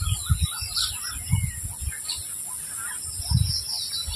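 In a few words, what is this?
bird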